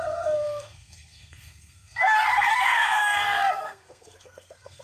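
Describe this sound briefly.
Roosters crowing.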